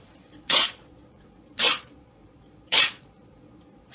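Kitten sneezing repeatedly: three short, sharp sneezes about a second apart.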